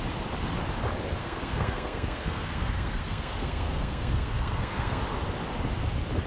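Ocean surf washing onto a sandy beach, with wind buffeting the microphone. Steady throughout, with no clear single event.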